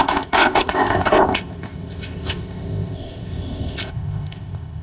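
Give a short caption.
Utility knife blade sawing through a thin plastic drink bottle.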